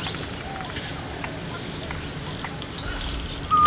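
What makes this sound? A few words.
insects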